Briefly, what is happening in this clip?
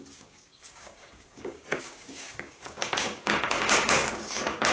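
Rapid runs of sharp taps and knocks as flooring planks are tapped and knocked into place.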